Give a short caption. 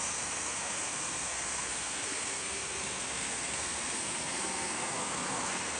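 Steady rush of river water spilling over a low dam's weir and churning into foam below it, with a few gentle swells in level.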